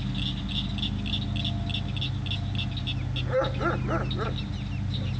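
Ducklings peeping, short high calls repeated about four times a second, with a brief burst of lower, louder calls about halfway through and then scattered rising peeps.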